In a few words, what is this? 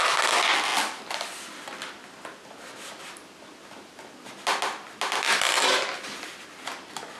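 balloon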